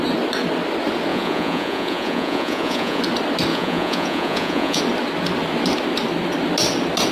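Small plastic toy figures being handled and set down on a tabletop, giving a scattering of short sharp clicks and taps over a faint steady hiss; the two loudest clicks come close together near the end.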